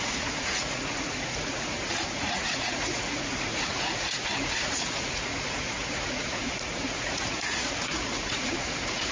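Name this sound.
machete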